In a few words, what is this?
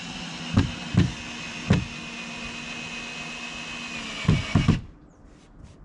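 drill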